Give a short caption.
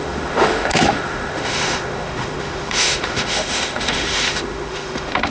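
Handling noises: scattered sharp clicks and knocks.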